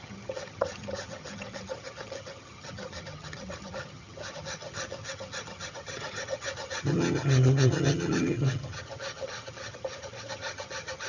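Crayon scratching on paper in quick back-and-forth colouring strokes. About six and a half seconds in comes a low hum, voice-like, lasting under two seconds.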